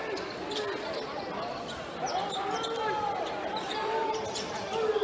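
Basketball game on a hardwood court: the ball bouncing and sneakers squeaking in short chirps as players move, over the murmur of spectators' voices in the arena.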